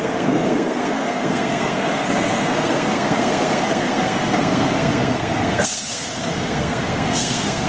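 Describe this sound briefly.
Fire truck's diesel engine running loudly as the truck pulls out of the station bay.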